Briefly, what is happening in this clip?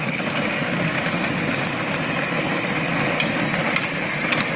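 Battery-powered ride-on toy car driving on asphalt.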